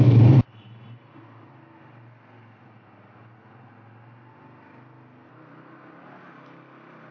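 A freshly kick-started motorcycle engine running loud and close. About half a second in, the sound drops suddenly to a faint, steady low hum.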